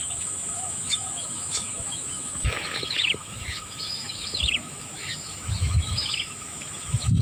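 Distant whistling ducks (belibis) in flight giving several thin, high, falling whistles over faint background noise. A low thump near the end is the loudest sound.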